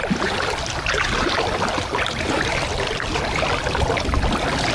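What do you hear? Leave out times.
Kayak paddling on calm water: paddle blades dipping and splashing, with water trickling and dripping off them, and a few low bumps now and then.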